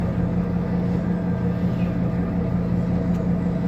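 Boat engine running steadily, a low even hum with no change in pitch.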